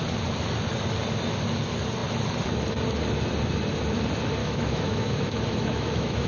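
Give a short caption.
WAP-7 electric locomotive standing with its equipment running: a steady low drone over a hiss of rain.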